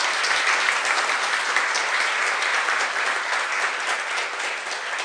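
Audience applauding, a dense, steady clatter of many hands clapping that eases a little near the end.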